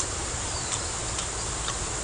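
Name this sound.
insect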